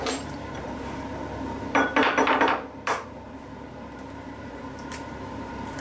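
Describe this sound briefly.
Egg being cracked against a bowl.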